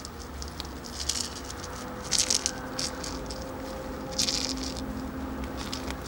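A small leopard-print cat toy ball rattling as it is shaken in short bursts, loudest about two and four seconds in.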